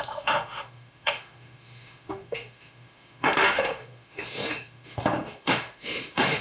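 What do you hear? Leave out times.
A spoon clinking and scraping against a cereal bowl in a string of short clatters.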